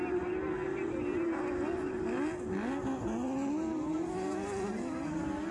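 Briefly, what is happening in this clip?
Several autograss single-seater specials racing, their engines revving hard up and down through the bends and gear changes, with a few engine notes overlapping.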